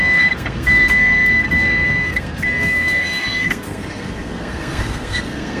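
Handheld pinpointer probe giving a steady high-pitched tone as it is held in a wet sand hole over a buried coin (a 20p piece). The tone breaks off briefly twice and stops a little under four seconds in.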